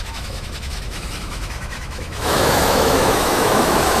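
Hand scrubbing of a foam-covered motorcycle with a sponge or cloth, a soft rubbing. About two seconds in, a high-pressure washer jet starts suddenly and rinses the foam off the bike with a loud steady hiss of spray.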